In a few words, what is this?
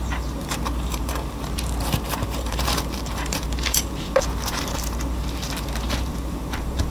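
paper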